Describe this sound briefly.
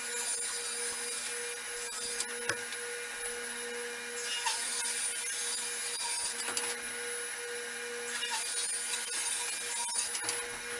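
Ridgid R4520 table saw running steadily, its blade ripping plywood into strips.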